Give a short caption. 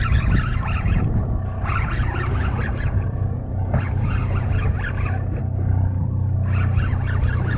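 Party boat's engine running with a steady low hum.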